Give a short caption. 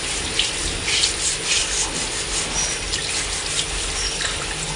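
Short, repeated scratchy strokes of a hand-held blade scraping hair off the wet, scalded skin of a wild boar carcass, with wet dripping sounds.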